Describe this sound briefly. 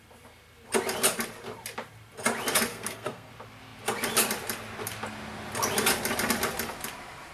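Ryobi RYi2200 inverter generator being pull-started.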